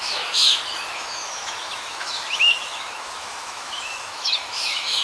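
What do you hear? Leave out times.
Several wild birds chirping and calling together, short chirps and quick downward whistles overlapping irregularly, over a steady background hiss.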